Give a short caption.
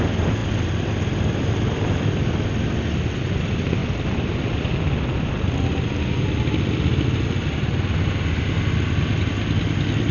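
Honda CB500 motorcycle engine running steadily at road speed, with wind noise on a helmet-mounted camera.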